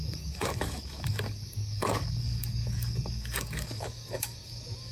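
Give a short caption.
Firewood being chopped.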